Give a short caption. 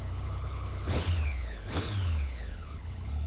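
Triumph Tiger 800 XRT's three-cylinder engine idling steadily.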